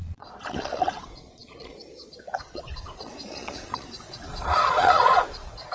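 A hooked perch splashing at the water's surface as it is reeled to the bank, loudest about five seconds in, with faint clicks.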